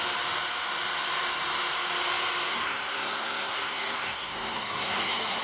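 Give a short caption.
Radio-controlled model helicopter's motor and rotors, a high-pitched whine.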